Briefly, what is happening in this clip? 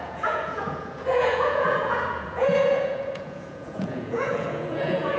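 A group of high, young voices calling out and chattering at a distance, echoing in a large gym.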